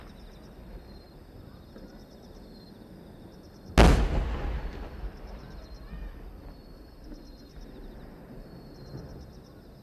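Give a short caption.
Aerial firework shells bursting.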